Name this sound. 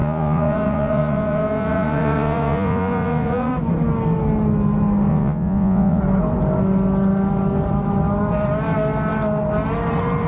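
race car engine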